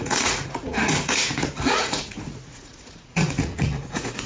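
Grey duct tape being picked and peeled off a cardboard box in several short rips, with a brief pause before the last second.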